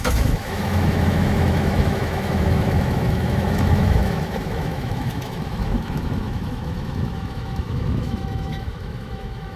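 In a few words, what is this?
pickup truck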